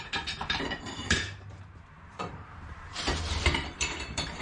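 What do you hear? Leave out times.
Tire and wheel being handled on a manual tire changer's steel post: scattered knocks and clanks.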